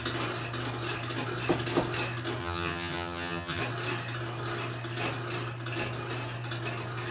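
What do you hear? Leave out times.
Electric hot uncapping knife slicing and scraping wax cappings off a frame of honeycomb: an uneven rasping scrape with small clicks, over a steady low hum.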